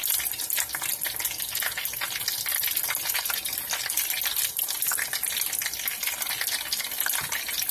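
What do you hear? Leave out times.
Shrimp deep-frying in hot oil for crispness: a steady sizzle thick with small crackles and pops.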